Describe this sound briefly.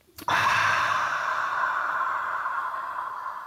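Two men let out a loud, drawn-out "aaah" together after gulping from their mugs.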